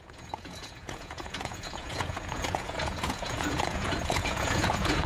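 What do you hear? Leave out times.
Horses' hooves clip-clopping, fading in and growing steadily louder as they come closer.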